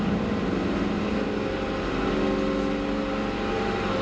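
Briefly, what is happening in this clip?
Loud, steady machinery drone inside a car ferry's enclosed vehicle deck: the ship's engines and deck ventilation.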